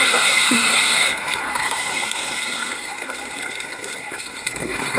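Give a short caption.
Scuba diver's regulator underwater.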